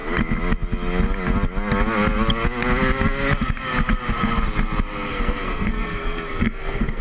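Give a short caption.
Dirt bike engine heard from on board while racing, its pitch rising and falling again and again as the rider opens and closes the throttle, over a steady rush of wind noise.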